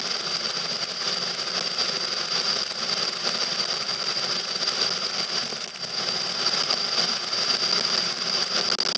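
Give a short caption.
Steady engine and road noise heard inside a moving car's cabin, with a steady high whine over it.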